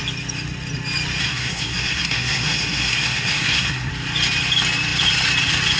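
Steady low hum of an idling vehicle engine. A faint hiss rides above it, with scattered light crackles from about halfway through.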